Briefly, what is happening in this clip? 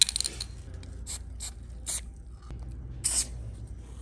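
Aerosol spray paint cans sprayed in many short bursts, each a brief hiss.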